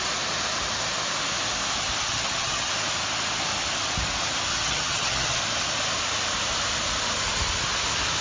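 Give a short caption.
Water pouring over a wide, low weir and rushing into a shallow stream below, a steady rush.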